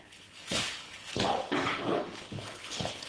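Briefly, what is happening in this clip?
A few knocks and taps: barefoot footsteps on a hard floor and a plastic step stool being picked up and carried.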